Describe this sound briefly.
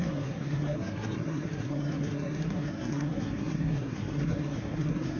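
Inside the passenger saloon of a moving class 175 diesel multiple unit.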